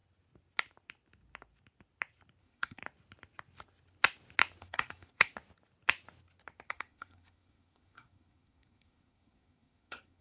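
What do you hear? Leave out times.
Silicone pop-it fidget toy being pressed.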